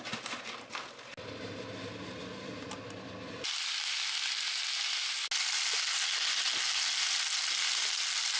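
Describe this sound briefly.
Pesto-coated spinach fettuccine frying in a pan: a few sharp clicks of handling.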